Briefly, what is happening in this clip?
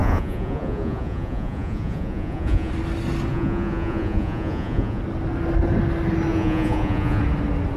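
Road traffic on a multi-lane street: cars and trucks passing.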